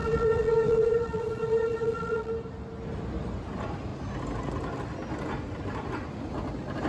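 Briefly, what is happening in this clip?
Empty test train of an Arrow Dynamics steel roller coaster running.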